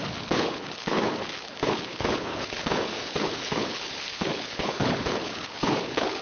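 Aerial fireworks bursting overhead: an irregular string of sharp bangs, about one to two a second, each with a short echoing tail.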